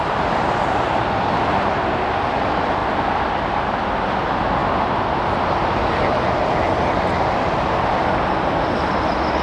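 Boeing 747 freighter's jet engines running at taxi power as it rolls past: a loud, steady rush, with a faint high turbine whine coming in near the end.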